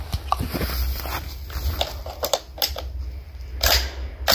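AR-15-style rifle being handled: light clicks and rustling, then two sharp metallic clacks about half a second apart near the end, typical of the charging handle being pulled back and let go to chamber a round.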